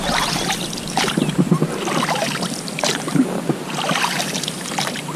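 Water splashing and lapping in small irregular bursts against an inflatable boat on a calm lake.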